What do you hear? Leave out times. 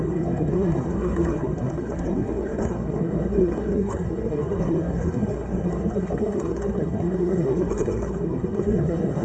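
Steady rumble of wind and rolling noise from riding in a track-cycling points race.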